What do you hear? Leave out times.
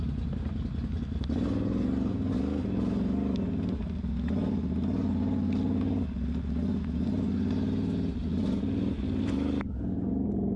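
ATV engine running under way, its pitch rising and falling with the throttle as it rides a rough trail.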